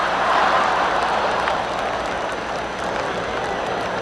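Large audience laughing and clapping at a joke, swelling about half a second in and then slowly easing off.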